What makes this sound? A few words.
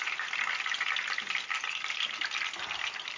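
frying oil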